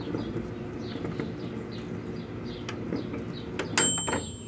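Microwave oven running with a steady hum while a floppy disk burns inside, crackling and popping throughout. About four seconds in there is a sudden loud click followed by a short high beep as the oven is stopped.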